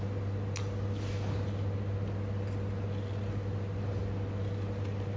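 Steady low background hum, with a single sharp click about half a second in.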